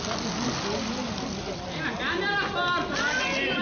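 Spectators' voices calling out, raised and high-pitched, in the second half, over a steady outdoor background noise that fills the first second.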